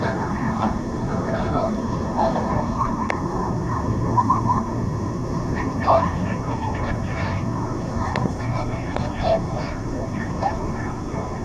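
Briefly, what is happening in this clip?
Steady low drone of distant powerboat engines under faint chatter of people close by. Three sharp clicks.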